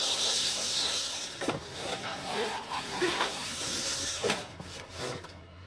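Radio-controlled monster truck tumbling and driving on packed dirt: a high motor whine at first, then several knocks as the truck rolls over and lands back on its wheels.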